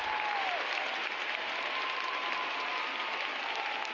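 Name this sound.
crowd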